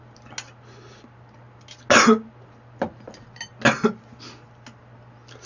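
A man coughing twice, about two seconds apart, while eating very spicy noodles, with faint clicks between the coughs.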